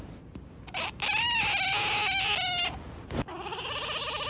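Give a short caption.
Cats meowing and yowling in a run of short clips: long calls that rise and fall in pitch, broken by sudden cuts.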